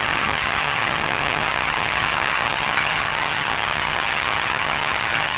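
Steady outdoor hiss at night, with a few short sharp clicks and a brief clink, one about two and a half seconds in and several near the end.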